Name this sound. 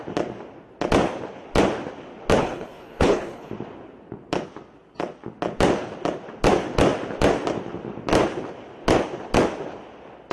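fireworks cake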